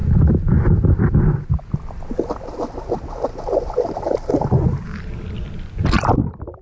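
Water splashing and sloshing right at the camera at the surface of shallow water, in quick uneven strokes, with one sharp loud splash a little after six seconds; the sound then drops away almost to nothing.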